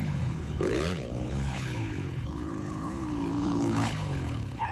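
Dirt bike engine running close by and revving up and down, with a quick rise in revs about a second in.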